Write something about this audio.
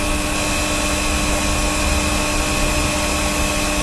Neon Light buzz - cleaned
A self recorded neon light (has the on and off switch sounds included too).
recorded/mixed/created by
Patrick-Raul Babinsky
Do not forget to credit :)